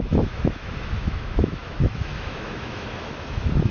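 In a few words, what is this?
wind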